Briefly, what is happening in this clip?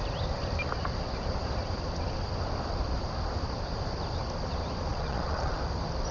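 Steady high-pitched chorus of crickets in the field, one unbroken drone, over a low rumble of outdoor noise, with a few faint chirps and ticks.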